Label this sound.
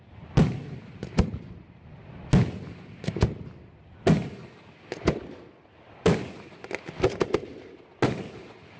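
fireworks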